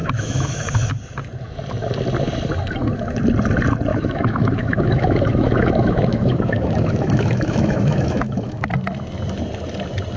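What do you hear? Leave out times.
Scuba regulator exhaust bubbles gurgling and rushing, heard underwater through the camera housing.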